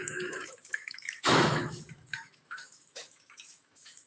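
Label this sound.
frying oil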